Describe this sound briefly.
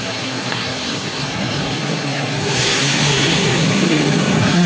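Electric hand lens edger running with a steady motor hum.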